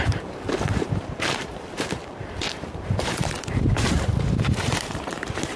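Footsteps on a pine forest floor, irregular crunching of dry twigs and needles underfoot.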